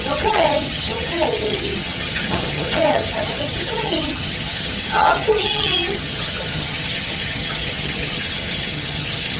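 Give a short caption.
Water spraying steadily from a hand-held shower hose into a bathtub as a puppy is rinsed of shampoo.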